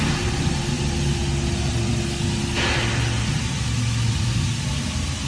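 Pickup truck engine idling steadily, heard from inside the cab as a low, even rumble, with a short hiss about three seconds in.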